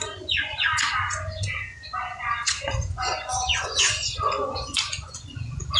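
Small birds chirping repeatedly in short calls, faint. A few sharp clicks of a spoon against a ceramic bowl are the loudest sounds.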